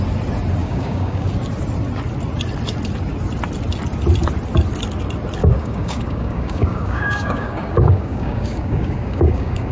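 Steady low rumble with three soft thumps in the second half and light jingling, from two leashed dogs being walked and the handheld camera moving with them.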